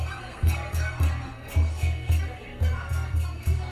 Ketagalan Boulevard - Protest
Proposed by the masses are gathering in, Sony PCM D50 + Soundman OKM II
Taipei City, Taiwan